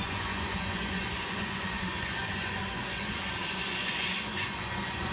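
Loaded ballast hopper cars of a freight train rolling past, steel wheels running steadily on the rails. A high metallic wheel squeal rises about halfway through and fades near the end.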